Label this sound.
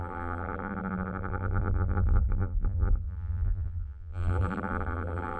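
drone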